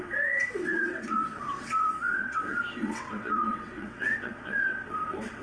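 Someone whistling a tune: a run of short notes that slide up and down in pitch.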